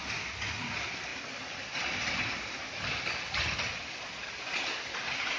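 Heavy rain falling steadily, with a sheet of runoff water streaming down concrete steps and across a landing.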